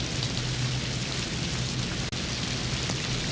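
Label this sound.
hiss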